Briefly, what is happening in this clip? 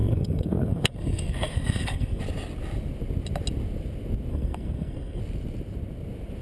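Wind buffeting the camera microphone in paraglider flight: a loud, gusting low rumble of rushing air.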